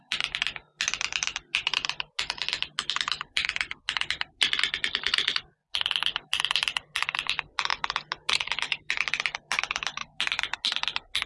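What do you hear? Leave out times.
Keychron Q1 aluminium 75% mechanical keyboard with Gateron Phantom Red switches and GMK Blue Samurai keycaps being typed on in quick runs of keystrokes separated by short pauses. The case is modded with foam and tape to damp its hollow, pinging sound.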